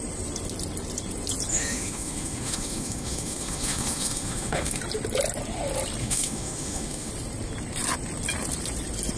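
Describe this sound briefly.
Water poured from a plastic jug splashing and dripping onto a freshly plucked, scalded chicken as it is rinsed and rubbed by hand.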